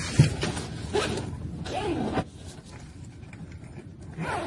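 A backpack being packed and zipped: several quick zipper pulls and the rustle of the bag's fabric, with a single knock about half a second in. The handling is busier in the first half and quieter after.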